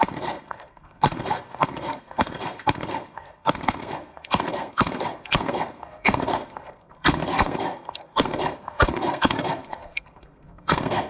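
Two compact pistols, a Sig Sauer P365 and a Springfield Hellcat, firing fast, overlapping strings of shots side by side, each shot trailing a short ringing echo. There is a brief lull about nine and a half seconds in before the shooting picks up again.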